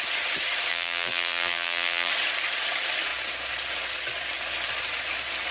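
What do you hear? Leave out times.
Drained, pressure-canned diced potatoes frying in hot grease in a pan.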